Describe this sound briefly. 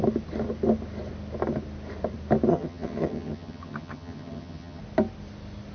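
Red plastic gasoline can having its spout and cap unscrewed and handled: a run of short, irregular plastic clicks and knocks, over a steady low hum.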